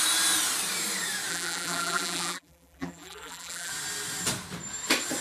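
Cordless drill driving a wood screw through plywood into a wooden frame: the motor's whine falls steadily in pitch as the screw pulls down, then cuts off suddenly. After a short break the drill runs again, quieter, with a few sharp clicks.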